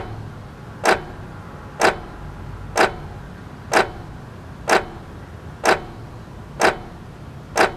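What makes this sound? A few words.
clock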